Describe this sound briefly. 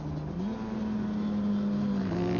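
Motorcycle engines ridden hard on the road.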